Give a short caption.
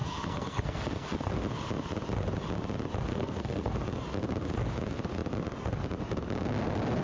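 Fireworks barrage.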